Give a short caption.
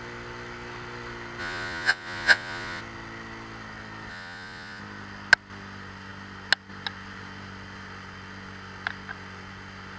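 Motorcycle engine running at a steady cruise.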